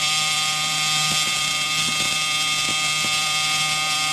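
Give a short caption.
AC TIG welding arc on cast aluminum, buzzing steadily while weld metal is built up on a motorcycle engine case.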